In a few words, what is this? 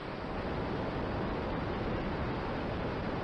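wind noise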